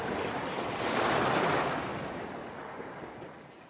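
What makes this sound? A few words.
ocean waves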